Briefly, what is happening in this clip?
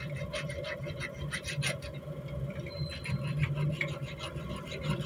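Small round needle file scraping over a small metal part held in a bench vise, in quick, uneven strokes: hand-filing a part to shape.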